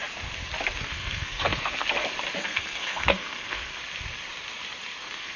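Deer meat frying in a pan on a two-burner camp stove: a faint, steady sizzle with scattered crackles and a sharper click about three seconds in.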